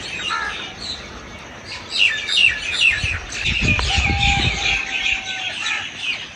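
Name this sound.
bird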